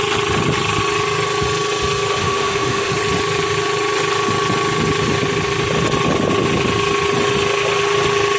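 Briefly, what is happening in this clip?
A small engine aboard an outrigger fishing boat running steadily, a constant hum over an even rushing noise.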